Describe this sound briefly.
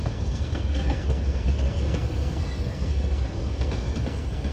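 Freight train cars rolling past on the rails with a steady rumble.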